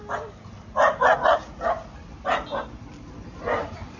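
Short animal calls: three in quick succession about a second in, then single calls at about two and a half and nearly four seconds.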